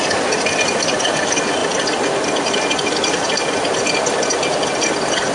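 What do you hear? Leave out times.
Brewed coffee draining through the paper filter of a Hario copper V60 dripper during the drawdown: a faint, steady trickle with scattered small drips and ticks.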